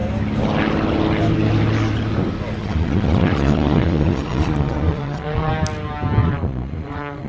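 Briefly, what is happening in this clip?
Propeller engine of a single-engine aerobatic plane running hard overhead.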